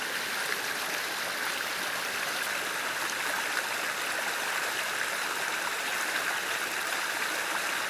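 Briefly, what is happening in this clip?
Shallow water running over rocks, a steady rushing hiss.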